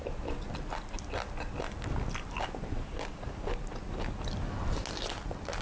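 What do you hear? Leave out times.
A person biting and chewing crunchy food close to the microphone. Irregular crisp crunches and crackles run all through.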